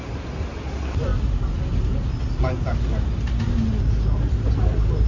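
Double-decker bus running, a steady low rumble that gets louder about a second in, heard from on board the bus.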